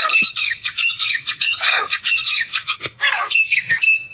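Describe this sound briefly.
Grey francolins calling.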